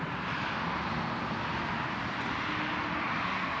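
Steady rushing roar of a distant vehicle, swelling at first and then holding level.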